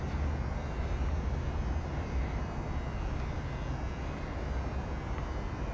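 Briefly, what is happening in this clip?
A 1970 Chevelle Malibu's 307 small-block V8 idling steadily, a low, even rumble.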